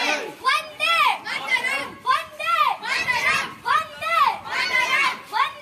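Group of children's voices chanting slogans in unison, short shouts about two a second, each rising and falling in pitch.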